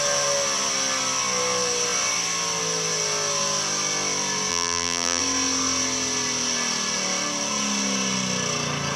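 Drag car's engine heard from inside the car, its note falling slowly and steadily in pitch as it winds down, over a steady high hiss.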